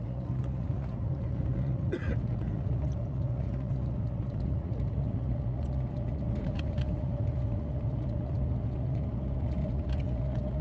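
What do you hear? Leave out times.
Tour bus driving through town, heard from inside the cabin: a steady engine and road drone with a faint whine that slowly rises in pitch, and a few light clicks.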